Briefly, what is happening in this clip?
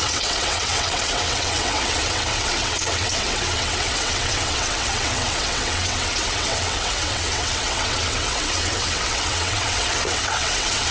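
Balls of rice-flour and sugar dough deep-frying in a pan of hot oil: a steady, soft bubbling sizzle. A low hum pulses evenly underneath.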